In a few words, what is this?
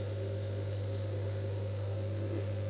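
washing chicken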